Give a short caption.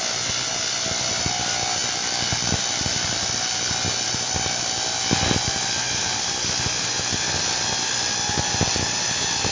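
Microwave-oven-transformer-powered spark-gap Tesla coil running.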